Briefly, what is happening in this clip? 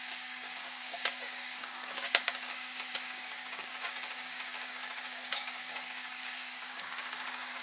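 Scattered light clicks and knocks as pedestal fan parts, the stand pole, bracket and locking knob, are handled and fitted together, over a steady background hum.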